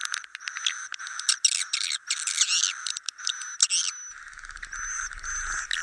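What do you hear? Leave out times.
A dense, rapid twittering of edible-nest swiftlets, a 'suara inap' roosting call of the kind played in swiftlet houses to get swiftlets to stay the night.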